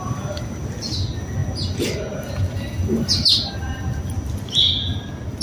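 House sparrows chirping: short, scattered high chirps about once a second from the flock, the loudest one about halfway through.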